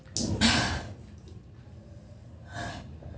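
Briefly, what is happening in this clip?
A woman's sharp, noisy breaths, puffing and sucking air through the mouth against the burn of spicy noodles; three bursts.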